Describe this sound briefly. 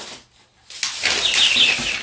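Young half-grown chickens peeping in quick runs of short falling notes, mixed with scuffling and rustling.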